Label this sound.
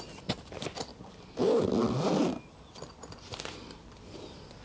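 zipper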